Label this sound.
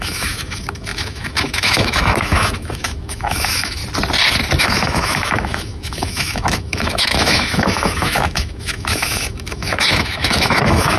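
paper pages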